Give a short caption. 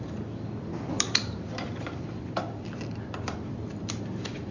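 Small metal clicks and taps of a compression tester's hose and brass adapter being handled and threaded into the next cylinder of a Mercedes OM642 V6 diesel engine.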